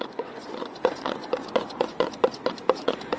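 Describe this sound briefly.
A plastic cup stuck over a hedgehog's head, knocking and scraping on asphalt as the hedgehog walks.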